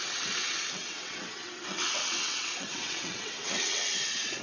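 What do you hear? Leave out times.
Ivatt Class 2MT 2-6-0 steam locomotive working slowly past with its cylinder drain cocks open.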